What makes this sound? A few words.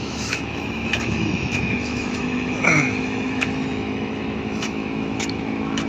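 port ambience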